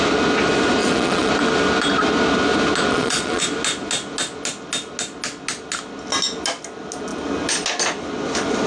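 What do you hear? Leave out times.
Light hammer taps on the steel pin of a vintage tractor diesel injector pump held in a vise, driving the pin and spring out.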